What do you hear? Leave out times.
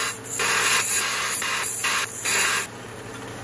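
Benchtop belt grinder running with a steady low hum while a small piece of W1 steel is pressed against the belt, giving repeated short bursts of grinding hiss about a dozen times.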